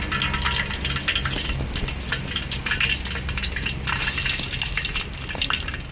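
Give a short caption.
Sliced vegetables sizzling and crackling in hot oil in a wide pan over a wood campfire.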